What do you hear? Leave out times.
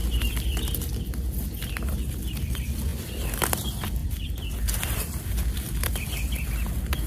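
Outdoor ambience.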